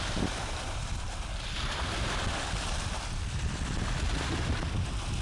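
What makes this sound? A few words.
microphone noise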